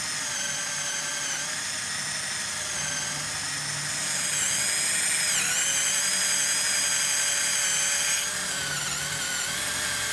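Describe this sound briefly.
Electric drill boring into a wood block with a Forstner bit.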